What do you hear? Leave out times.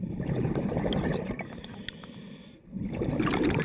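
Scuba diver's regulator breathing underwater.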